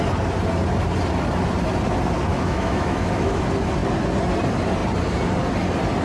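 Steady low hum and rumble of indoor ambience, with faint background voices.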